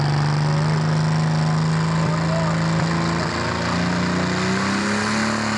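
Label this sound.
tractor engine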